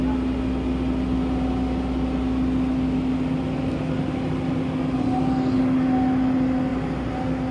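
Bobcat skid-steer loader's diesel engine running steadily as the machine drives over rough ground, a continuous low drone that swells slightly about five to seven seconds in.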